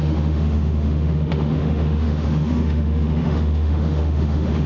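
Charter fishing boat's engine running steadily under way, a deep, even drone heard inside the wheelhouse.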